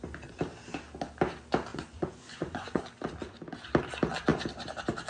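Metal spoon stirring a thick, gloopy honey spread in a ceramic bowl: quick, irregular clicks and scrapes of the spoon against the bowl, a few a second.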